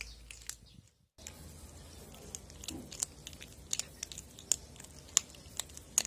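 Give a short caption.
A cat chewing and crunching a raw fish head, with a run of sharp, crackling bites on the bones, most frequent in the latter half.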